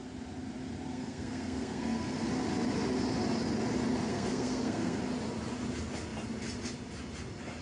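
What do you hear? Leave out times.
JR Freight EH200 twin-unit electric locomotive passing close by.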